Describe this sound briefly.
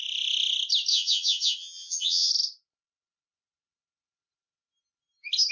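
European goldfinch singing: two long phrases of fast trills and tinkling notes.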